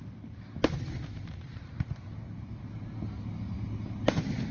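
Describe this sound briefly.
Aerial firework shells bursting in a display.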